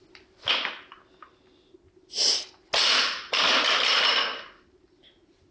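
A few sudden, hissing bursts from a weightlifter crouched at a loaded 50 kg barbell, setting up for a lift. The loudest two start sharply about two and a half seconds in and half a second later, then fade within about a second. A faint steady hum sits underneath.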